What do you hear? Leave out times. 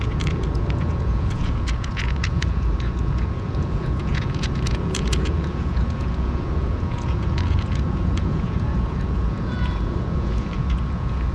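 Cat eating from a plastic plate right at the microphone.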